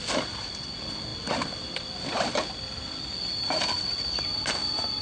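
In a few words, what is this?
camping gear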